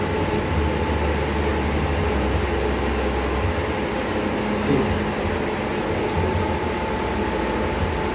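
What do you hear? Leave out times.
Steady machine hum, low and swelling slightly, with a faint constant whine above it.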